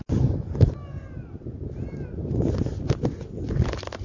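An animal's two short calls, about a second apart, each falling slightly in pitch. Several sharp knocks and handling noise run underneath, the loudest knock just before the first call.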